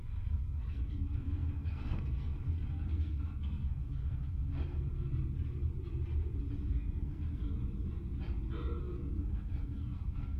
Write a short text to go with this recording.
metallic fence quarding falloow deers territory. a pair of diy contact microphones.